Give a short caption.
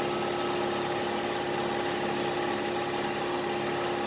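Tractor engine running steadily close by, its exhaust stack just beside the seat, while the circular sawmill is run on test.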